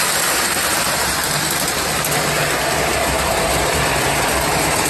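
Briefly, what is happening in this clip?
O-scale model trains running on three-rail metal track, a continuous rolling rattle of wheels and motors that grows louder and softer as the cars pass near.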